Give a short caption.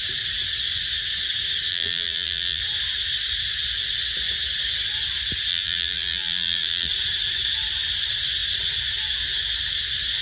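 Steady, unbroken high-pitched insect chorus.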